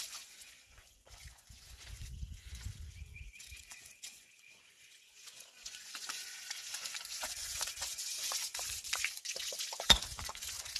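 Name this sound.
hose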